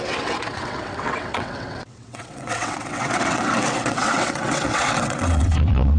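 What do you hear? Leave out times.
Skateboard wheels rolling on concrete, broken by sharp clacks and slaps of the board landing and hitting the ground several times through the stretch.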